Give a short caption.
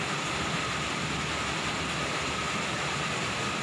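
Steady rush of heavy rain over a city, mixed with the low hum of traffic below.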